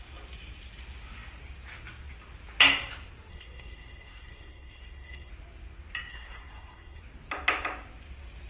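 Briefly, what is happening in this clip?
Sandwich toasting in a nonstick frying pan: faint sizzling, with scattered scrapes and taps of a metal spatula and knife on the pan.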